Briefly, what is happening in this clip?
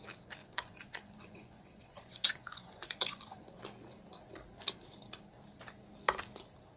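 Close-miked chewing and lip-smacking on sauce-glazed oxtail and rib meat, with sharp wet mouth clicks scattered irregularly throughout.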